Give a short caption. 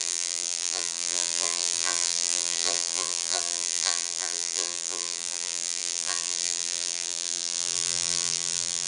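Chopped red onion sizzling as it sautés with garlic in hot oil in a pot.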